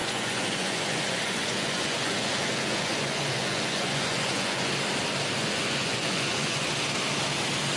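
Tanks and other tracked armoured vehicles driving past in a column: loud, steady engine and track noise with a low engine drone underneath.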